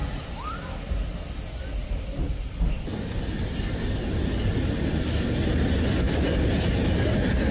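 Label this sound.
steam train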